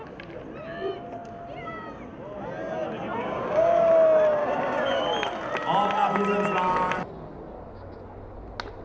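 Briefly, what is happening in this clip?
Scattered voices and chatter of spectators and players at a baseball field.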